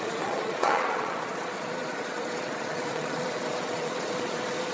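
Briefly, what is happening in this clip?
ABA blown-film extrusion machine running.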